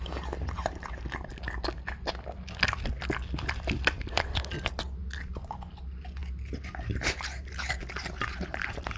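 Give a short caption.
French Bulldog biting and chewing apple, with loud, irregular wet crunches.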